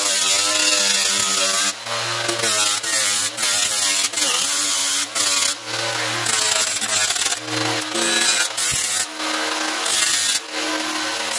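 Handheld electric angle grinder with a round disc stripping rust from the steel body panels. It runs with a high scraping hiss over a motor whine that shifts as the disc is pressed on, and it drops off briefly every second or two as the disc is lifted and moved along the metal.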